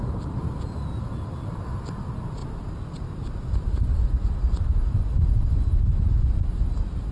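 A low, uneven rumble on the microphone, stronger in the second half, with a few faint small clicks.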